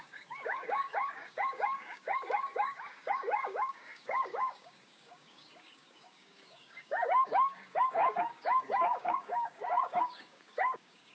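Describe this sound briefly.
Plains zebras calling: rapid runs of short, barking, yelping calls that come in bouts with brief pauses.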